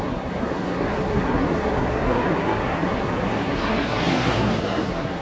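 Ocean surf breaking and washing up a sandy beach: a steady rush, with one wave swelling louder about four seconds in. A low rumble of wind on the microphone runs under it.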